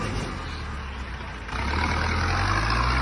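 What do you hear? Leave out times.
Zetor 7211 tractor's four-cylinder diesel engine being driven through a slalom.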